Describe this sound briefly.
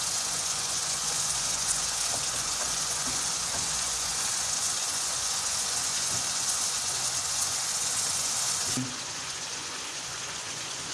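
Tomato sauce sizzling in a frying pan on a gas burner as it is stirred with a wooden spoon.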